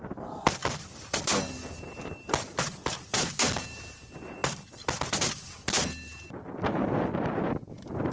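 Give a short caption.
M252 81mm mortars firing: many sharp reports in quick succession, in two runs with a quieter stretch between them.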